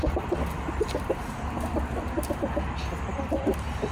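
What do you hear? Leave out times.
A flock of Brahma chickens clucking while they feed: many short, soft clucks throughout.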